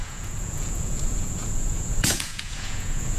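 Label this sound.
air rifle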